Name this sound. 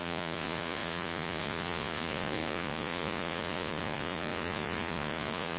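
waterfall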